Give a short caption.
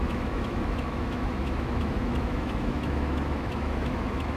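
Steady road and engine noise inside a car's cabin at highway speed, a continuous low hum.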